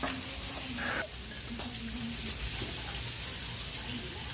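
Meat sizzling on a tabletop grill, a steady hiss.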